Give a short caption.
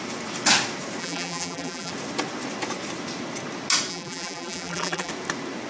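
Scattered sharp clicks and light knocks of plastic and metal parts being handled inside a colour copier's drum section during disassembly.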